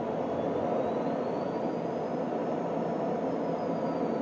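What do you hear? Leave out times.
Steady jet engine and airflow noise inside an F-16 fighter's cockpit.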